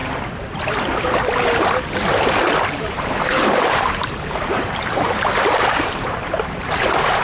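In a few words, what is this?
waves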